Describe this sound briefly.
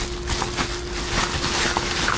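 Bubble wrap and plastic packing rustling and crinkling in irregular soft crackles as hands handle wrapped padlocks in a cardboard box. A faint steady electrical hum runs underneath.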